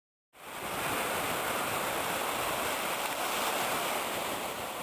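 Sea surf washing on the shore with wind on the microphone, a steady rushing hiss. It comes in abruptly after a brief dead silence and fades out near the end.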